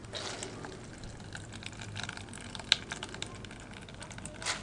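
Grated raw potato squeezed hard by hand: wet squelching and crackling of the shreds, with the pressed-out juice trickling and dripping into a plastic bowl. The crackles come irregularly, with a sharp click about three seconds in and a brief louder squelch near the end.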